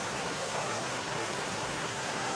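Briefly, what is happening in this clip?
Roaring River white water cascading over boulders: a steady, unbroken rush of falling and splashing water.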